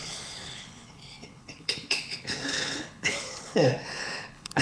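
A few faint sharp clicks about two seconds in, then a man's short cough-like vocal sound just before four seconds, falling in pitch.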